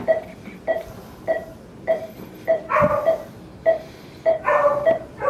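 Anaesthesia monitor beeping steadily, about one and a half short beeps a second, in time with the anaesthetised dog's pulse. Twice, about halfway and near the end, a short voice-like cry sounds over the beeps.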